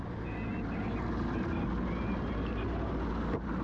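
Fishing boat's outboard motor running steadily at trolling speed, a low drone mixed with the rush of water and wind. The sound breaks off abruptly and changes character about three and a half seconds in.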